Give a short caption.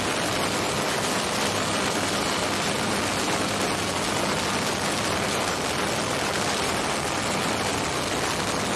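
Hirth F33 single-cylinder two-stroke engine of a MiniMax ultralight running steadily in cruise flight, mixed with loud, steady wind rush on a helmet-mounted microphone.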